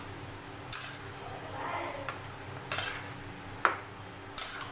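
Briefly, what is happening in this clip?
Metal spatula clinking and scraping against a kadai while stirring thick mung dal dalma, with about six sharp clinks at irregular intervals over a faint steady hum.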